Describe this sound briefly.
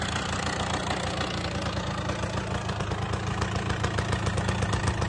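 Honda MB-8 two-stroke single, bored out with a 110cc Malossi kit, idling steadily.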